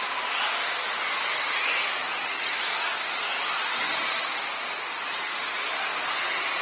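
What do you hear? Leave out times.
Several 4WD off-road RC cars racing together: their electric motors whine high, rising and falling over and over as they accelerate and brake, over a constant hiss of tyres on the track.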